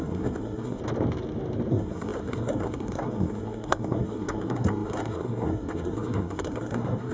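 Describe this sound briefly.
Gale-force wind buffeting a car in uneven gusts, heard from inside the cabin, with wind-driven water spattering steadily on the roof and windscreen.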